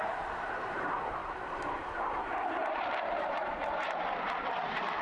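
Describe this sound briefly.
F-15 fighter jet flying a display pass, its twin jet engines loud and rumbling.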